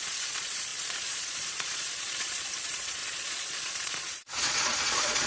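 Chicken breasts sizzling steadily in hot olive oil in a cast iron skillet over medium heat. The sizzle breaks off for a moment about four seconds in, then goes on.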